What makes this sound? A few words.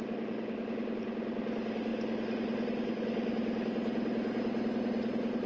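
diesel locomotive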